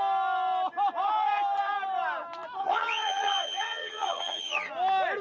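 Several people shouting and cheering loudly over one another, cheering a cricket shot. About two and a half seconds in, a long high-pitched whoop is held for nearly two seconds.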